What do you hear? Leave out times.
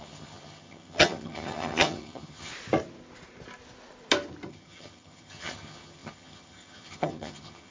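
Scattered wooden knocks and clunks as a long wooden sailboat toe rail section is picked up and handled against a workbench.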